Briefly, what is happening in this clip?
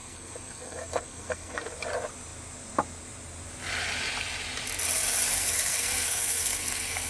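Cooking gear handled on a countertop: sharp clicks and knocks scattered throughout, as a small rice cooker and a tin can are picked up and set down.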